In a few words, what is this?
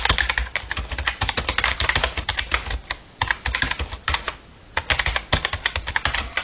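clicking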